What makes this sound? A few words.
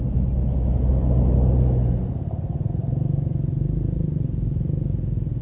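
engine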